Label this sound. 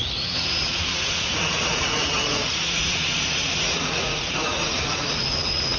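angle grinder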